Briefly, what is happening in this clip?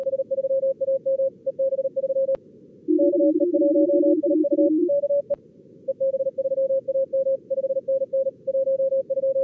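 Computer-simulated Morse code (CW) contest traffic from a logging program's practice mode: fast keyed tones at several pitches between about 300 and 600 Hz, in quick groups with short gaps and sometimes two signals at once, over a narrow band of receiver hiss. A few faint clicks sound between the groups.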